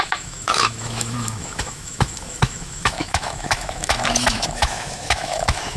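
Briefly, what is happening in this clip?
Wooden pestle pounding red chillies and garlic in a clay mortar.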